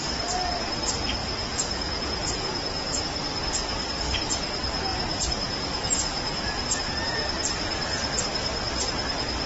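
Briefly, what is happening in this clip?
Tropical forest ambience: insects keep up a steady, high, unbroken drone.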